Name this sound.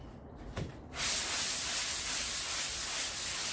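sandpaper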